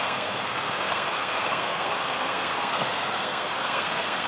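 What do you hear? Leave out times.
Sea waves washing on a rocky shore: a steady surf hiss that surges louder every so often as a wave comes in.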